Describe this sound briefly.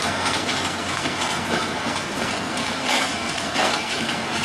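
Broad-gauge passenger coaches of a Bangladesh Railway intercity train rolling past close by: a steady rumble of wheels on rail, with repeated clacks as the wheels cross rail joints.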